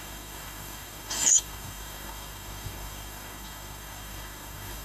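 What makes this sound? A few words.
owl chick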